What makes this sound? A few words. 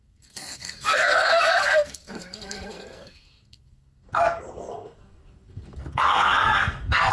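dog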